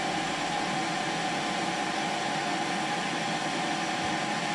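Steady whirring hum and hiss of an electric desoldering station (solder sucker) left running.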